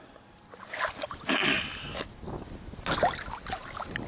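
Irregular rustling and scuffing of someone moving through wet bank vegetation in the dark, with one louder burst about one and a half seconds in.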